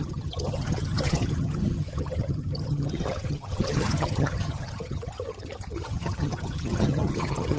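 Legs wading through shallow water, with irregular sloshing and swishing splashes.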